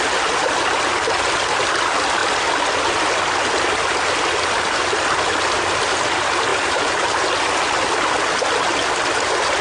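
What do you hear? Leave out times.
Steady rushing of a shallow river flowing over rocks, an even hiss with no breaks.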